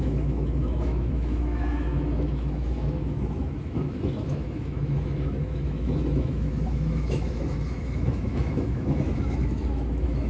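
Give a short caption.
Interior running noise of a former Tokyo Metro 6000 series electric train: a steady rumble of wheels on rail, with sharp clacks as the wheels cross rail joints and points, and a traction-motor hum that comes and goes.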